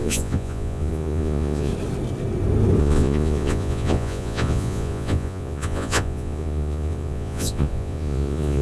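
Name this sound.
truck engine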